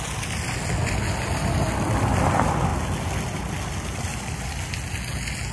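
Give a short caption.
Steady splashing hiss of a garden fountain's water jet falling into its basin.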